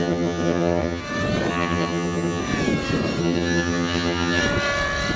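Radio-controlled 3D aerobatic helicopter flying manoeuvres. Its high whine of engine and rotor blades keeps gliding up and down in pitch as it loads and unloads the rotor.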